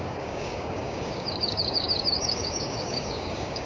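A bird singing a fast run of high chirps over a steady outdoor background hiss, starting about a second in and fading near the end.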